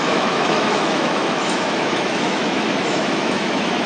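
Steady, even background noise of street ambience, with no distinct events.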